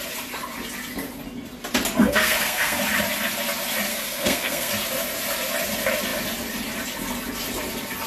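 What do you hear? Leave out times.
Scattered plastic clicks and knocks as a flush plate is pressed onto a Geberit concealed cistern frame.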